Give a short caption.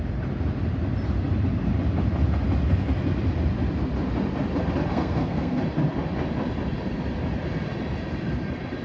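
Freight train cars rolling past at close range: a steady, heavy rumble of steel wheels on the rails, with a few sharp clicks here and there.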